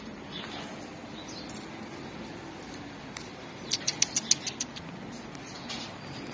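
A kitten's claws clicking and scratching on a door as it climbs: mostly faint, with a quick run of about seven sharp clicks a little past halfway.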